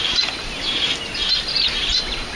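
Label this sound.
bird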